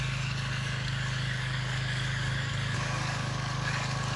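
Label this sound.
cultivator engine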